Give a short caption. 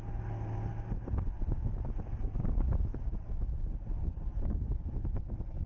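Diesel engine of a self-propelled crop sprayer running steadily as it drives past.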